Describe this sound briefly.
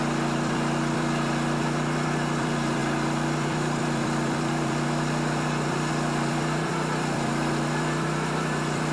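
Engine of a Vallee Sawmills Green Monster Wide bandsaw mill running steadily under load while its band blade cuts through a wide maple log. A constant low hum sits over an even hiss from the blade.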